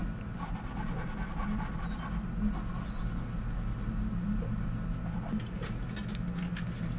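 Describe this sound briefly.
Hands handling a monitor's circuit board and its metal chassis: scattered light clicks, taps and rubbing over a steady low hum.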